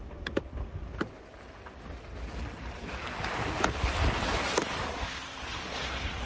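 Van tyres rolling over a rutted dirt road, with a few sharp clicks of pebbles early on, then a rising splashing hiss as the van drives through a muddy puddle around the middle. Wind rumble on the low-mounted microphone runs underneath.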